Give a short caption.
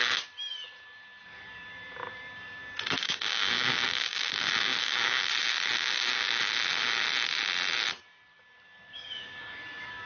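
Arc welding on half-inch steel rebar.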